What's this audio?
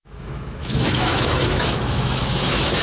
Sliding an old window open.